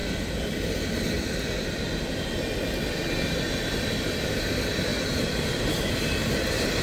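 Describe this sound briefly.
Covered hopper cars of a CSX freight train rolling past: a steady, loud rumble of steel wheels on rail.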